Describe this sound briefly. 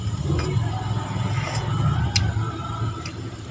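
Metal ladle tapping against the pot a few times while stirring a pot of soup.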